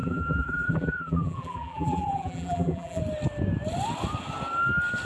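An emergency vehicle's siren wailing: it climbs quickly, holds high, then slides slowly down, twice, over a heavy low rumble with scattered knocks.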